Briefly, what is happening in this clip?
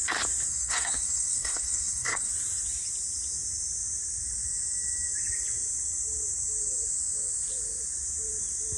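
Steady, high-pitched chorus of summer insects.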